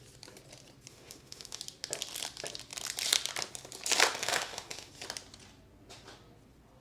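Foil trading-card pack wrappers crinkling and tearing as the packs are opened and handled. The crinkling is loudest in a few bursts in the middle, then drops to faint card handling near the end.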